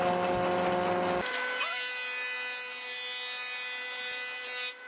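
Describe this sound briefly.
A combination woodworking machine running, planing and ripping boards.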